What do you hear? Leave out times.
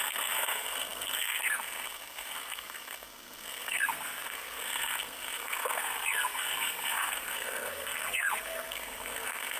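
Birds calling.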